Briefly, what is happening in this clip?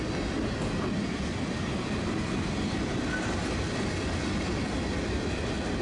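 Freight cars of a manifest train rolling past: a steady, unbroken noise of steel wheels on rail, with faint high-pitched wheel squeal running through it.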